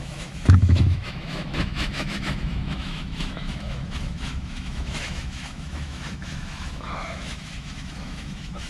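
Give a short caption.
Hands working on a marine gearbox.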